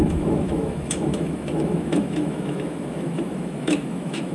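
A few scattered light clicks and taps of hand tools and small metal parts being handled, over faint background noise.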